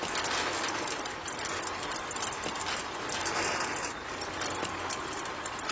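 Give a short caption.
DIY mini tractor's small motor running steadily, under a dense crackling and crunching noise.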